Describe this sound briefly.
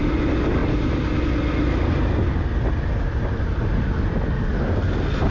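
Yamaha FZ-X motorcycle riding along steadily, its engine and wind rush on the rider's microphone making an even, continuous noise.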